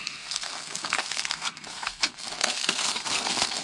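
Aluminium foil crinkling as a foil-wrapped gyro is unfolded by hand, a run of quick irregular crackles.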